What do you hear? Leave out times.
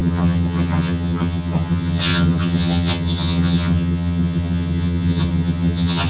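Close-miked chewing and wet mouth sounds of someone eating rice and chicken curry: irregular smacks and small clicks.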